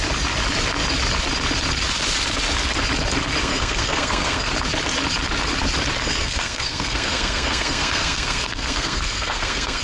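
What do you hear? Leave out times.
Mountain bike tyres rolling fast over dry leaf litter and packed dirt, with the rattle and knocks of a Canyon Strive enduro bike's chain and frame over roots and bumps.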